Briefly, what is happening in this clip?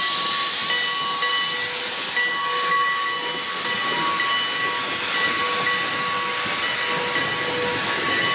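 Heisler geared steam locomotive venting steam: a loud, steady hiss with steady whistle-like tones sounding through it.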